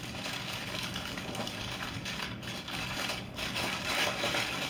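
Plastic packaging crinkling on and off as a bagged item is handled.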